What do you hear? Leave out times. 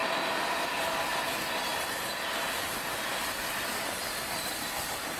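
Freight train cars (tank cars and gondolas) rolling steadily past through a curve: a continuous clatter of wheels on rail, with the wheel flanges squealing faintly on the curved track.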